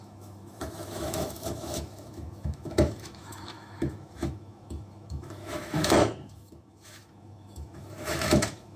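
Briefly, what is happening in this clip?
A large kitchen knife cutting through frozen oranges on a plastic cutting board.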